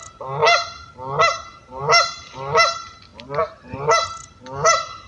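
Canada geese honking in alarm at a dog come down to the water's edge: a steady run of about nine short, evenly spaced honks, roughly one every 0.7 seconds.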